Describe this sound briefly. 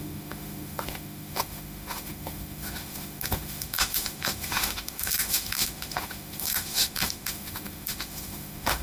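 Homemade paper pop-it toy being pressed with the fingers.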